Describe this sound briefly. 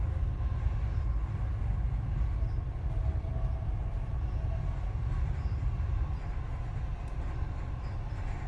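Dubai Metro Red Line train running at speed along the elevated track, heard from inside the car: a steady, deep rumble with a faint higher hum above it.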